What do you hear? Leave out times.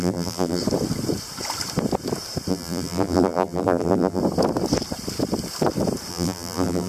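Wind gusting over the microphone above the wash of water around a fibreglass mokoro being poled through a reed channel.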